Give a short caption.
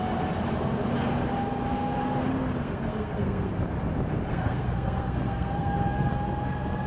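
1945 Mack NO 7.5-ton prime mover driving on the road.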